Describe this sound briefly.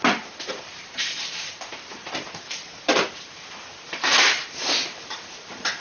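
Scattered knocks, clicks and rustling in a small room.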